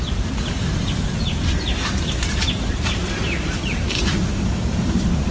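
A bird chirping: a string of short, falling chirps, roughly two a second, over a low rumble.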